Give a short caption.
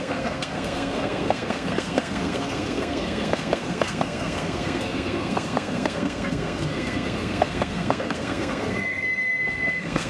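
Freight wagons of a rail-carrying engineering train (flat cars loaded with long rails) rolling past at speed, their wheels clacking steadily over the rail joints.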